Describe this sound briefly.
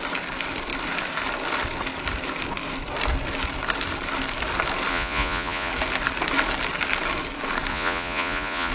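Mountain bike rolling along a dirt road: a steady crackling hiss of the tyres over gravel, with scattered low thumps.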